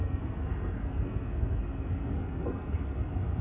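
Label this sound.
train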